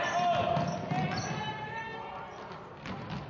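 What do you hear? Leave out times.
A basketball being dribbled on a hardwood gym floor, short repeated bounces, under players' and spectators' shouts and calls that echo in the gymnasium.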